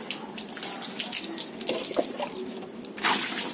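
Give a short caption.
Water splashing and trickling over a motorcycle as it is wetted down before a wash.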